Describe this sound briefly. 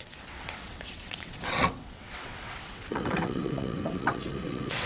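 A chef's knife slices crisply through a half head of cabbage onto a wooden board in a run of crunching cuts, with one sharp knock.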